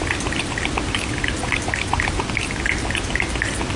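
Cat licking and lapping at the mouth of a plastic water bottle: faint, wet tongue clicks, about three or four a second.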